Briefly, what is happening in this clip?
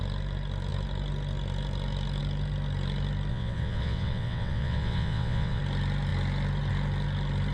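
Diesel engine of heavy earthmoving machinery running steadily.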